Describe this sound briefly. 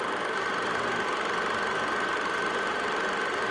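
8mm film projector running: a steady mechanical whirr with a constant high whine, unchanging throughout.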